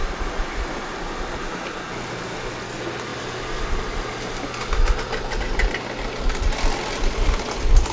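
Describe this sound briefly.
Roborock S7 robot vacuum driving and manoeuvring onto its self-empty dock.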